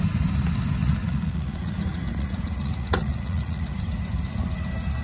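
Steady low rumble of a diesel-fired live-steam locomotive standing with its fire lit, the burner running without a break. A single sharp click about three seconds in.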